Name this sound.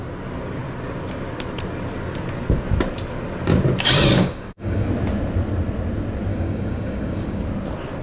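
impact driver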